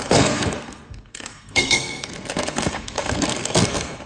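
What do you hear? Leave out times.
Close-up crunching and chewing of a crispy snack.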